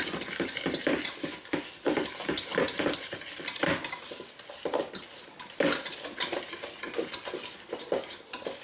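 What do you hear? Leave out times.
A hand utensil mixing thick pancake batter in a stainless steel pot, clinking and scraping against the metal.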